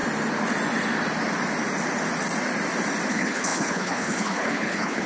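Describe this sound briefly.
Walk-behind petrol lawnmower engine running steadily at a distance.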